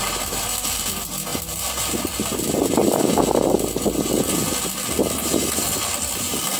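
An engine running steadily, with a louder stretch about two and a half seconds in.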